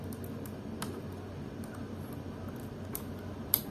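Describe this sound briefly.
Scattered small clicks and taps of plastic and metal laptop parts being handled as a Samsung NP300E4X laptop's motherboard is disconnected and lifted from its chassis. A steady low hum runs underneath.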